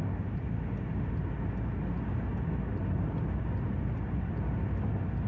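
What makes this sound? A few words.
car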